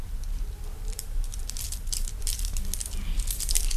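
Light rustling and quick small clicks of handling and movement, over a low steady room hum.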